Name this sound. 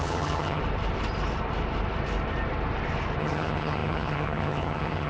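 motorcycle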